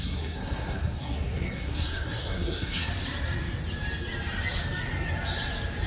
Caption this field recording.
Central square of the small village of Wadley in the desert. During Morning 10am. Recorded by an ORTF setup Schoeps CCM4 on a Sound Devices MixPre6. Sound Ref: MX-190607-001